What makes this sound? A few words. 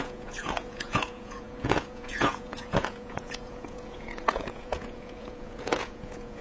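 ice chewing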